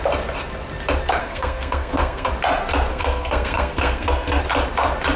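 Cake batter of oil and beaten eggs being whisked by hand in a stainless steel pot: quick metallic clicks of the utensil against the pot, about three or four a second.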